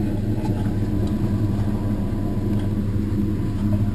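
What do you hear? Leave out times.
Steady low electrical-sounding hum.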